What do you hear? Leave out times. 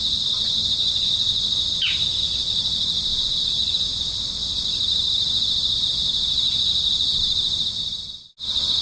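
Steady high-pitched insect drone.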